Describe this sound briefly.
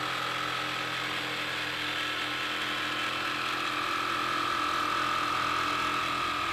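Jigsaw cutting a wooden flooring plank.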